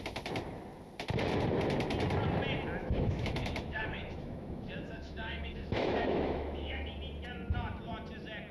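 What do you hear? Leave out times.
Air-dropped munitions exploding on a ground target.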